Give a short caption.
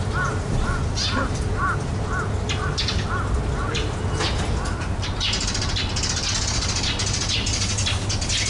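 A flock of Eurasian tree sparrows chirping.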